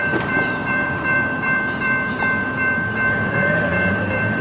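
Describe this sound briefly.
Air horn of an approaching Norfolk Southern GE AC44C6M locomotive sounding one long, unbroken blast, over a low rumble of the train. A few bird chirps sound above it.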